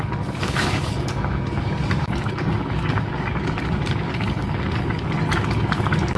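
A pot of stew boiling, bubbling steadily with many small crackles and pops. About half a second in, a brief rustling burst as a handful of sliced green onions is dropped into the pot.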